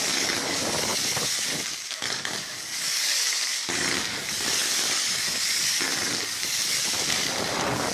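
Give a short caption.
A batteria, a chain of firecrackers strung on poles, going off.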